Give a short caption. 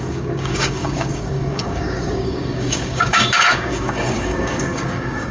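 Metal clinks and taps of a clutch puller and hand tools being fitted into a Polaris RZR Turbo's primary clutch.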